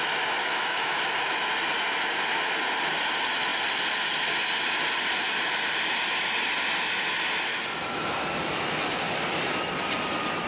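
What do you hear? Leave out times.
Boeing 737-800's CFM56 jet engines running at idle, a loud steady rush with a high whine.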